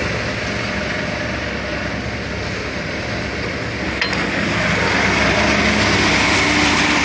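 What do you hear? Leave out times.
Engine-driven paddy thresher running steadily.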